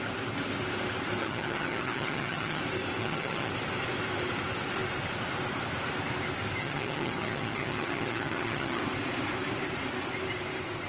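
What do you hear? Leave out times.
Long freight train of hopper wagons rolling past.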